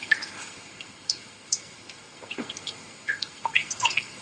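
Chicken stock dripping from a plastic colander into a stainless steel bowl of stock: scattered faint drips and plinks.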